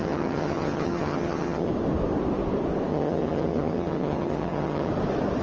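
Fast mountain river rushing through whitewater rapids close by, a loud, steady wash of water noise that dulls slightly in its upper hiss about two seconds in.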